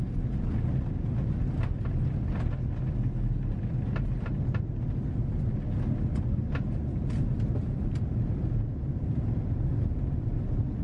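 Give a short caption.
Airbus A330-900neo cabin noise during the take-off run, heard from inside the cabin: the Rolls-Royce Trent 7000 engines at take-off power give a loud, steady low rumble, with faint clicks and rattles over it, as the airliner runs down the runway and lifts off.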